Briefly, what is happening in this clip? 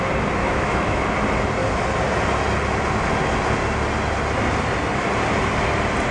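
Car driving on a motorway, heard from inside the cabin: steady engine and tyre-on-road noise.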